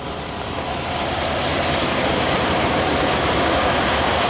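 Ford 351 Windsor V8 with a Holley four-barrel carburetor idling steadily, shortly after a cold start, growing gradually louder.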